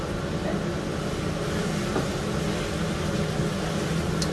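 Steady hum of a kitchen range-hood fan over the faint sizzle of mushrooms and vegetables frying in a pan as they are stirred; a brief click near the end.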